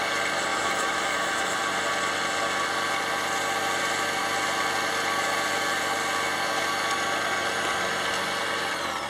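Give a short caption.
Small benchtop metal lathe running, its motor and gearing whining steadily as a three-jaw chuck spins square plastic stock being turned into bearing rollers.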